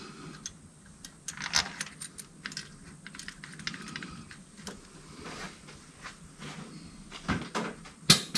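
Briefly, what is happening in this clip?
Light, irregular clicking and clattering of small hard objects being handled.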